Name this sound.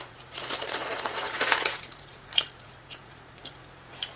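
paper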